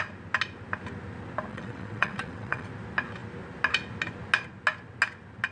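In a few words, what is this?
utensils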